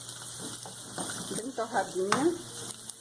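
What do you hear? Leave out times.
Bacon, sausage and vegetables frying in an aluminium pot, a steady sizzle, while a wooden spoon stirs and knocks against the pot.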